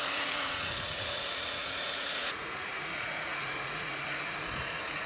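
Electric sheep-shearing handpiece buzzing steadily as its comb and cutter run through a sheep's fleece, a little softer from about halfway in.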